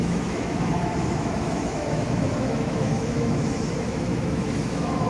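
Steady rumbling background noise of an indoor swimming pool hall, with soft swells of splashing from swimmers doing breaststroke.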